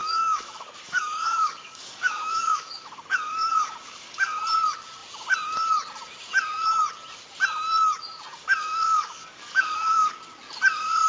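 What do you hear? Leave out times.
Great barbet calling.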